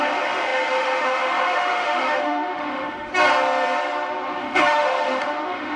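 Great Lakes freighter's ship horn, on the bulk carrier Great Republic, sounding one long blast and then two short blasts about a second and a half apart. This is the long-and-two-short salute given on leaving port.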